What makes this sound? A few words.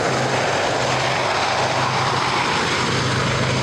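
freight train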